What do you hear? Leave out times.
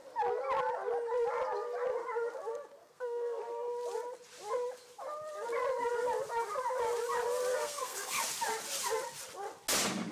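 Hunting hounds baying and howling on a wild boar drive, several dogs giving voice at once in repeated drawn-out calls.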